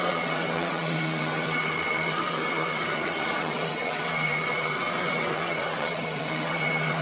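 Royal commercial upright vacuum running steadily as it is pushed over carpet, a low motor hum with a faint high whine that comes and goes.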